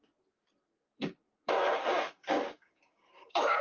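A man coughing hard and repeatedly after a big hit of cannabis smoke from a glass steamroller pipe. The first second is almost silent while he inhales, then come spaced coughs, and a loud run of coughing near the end.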